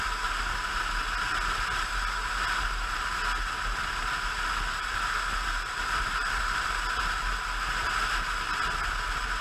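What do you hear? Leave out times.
Motorcycle cruising steadily at highway speed: a constant rush of wind noise over the engine's drone, with low wind buffeting on the microphone.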